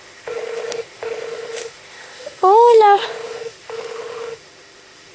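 Skype outgoing call ringing tone from a tablet speaker, unanswered: pairs of short warbling rings, each about half a second, with pauses between the pairs. A brief voice cuts in about two and a half seconds in.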